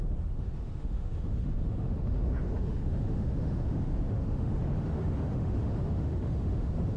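Loud, steady rush of wind buffeting the microphone on a moving motorcycle, with the motorbike's engine running underneath.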